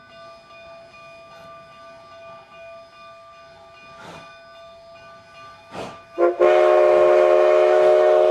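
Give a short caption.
Cumbres & Toltec narrow-gauge steam locomotive's whistle, a chord of several notes, blowing the grade-crossing signal: long, long, short, long. After the whistle stops, a growing rush of noise follows as the locomotive and its coaches roll past close by.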